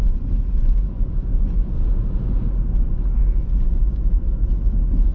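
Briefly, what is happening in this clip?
Steady low rumble of a car's engine and tyres heard from inside the cabin as the car pulls away and speeds up.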